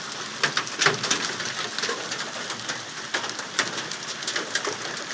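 Hail and rain falling, hailstones striking hard surfaces in many irregular sharp clicks over a steady hiss of rain.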